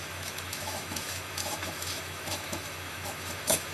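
Scissors snipping through pattern paper, faint, with one sharp click near the end.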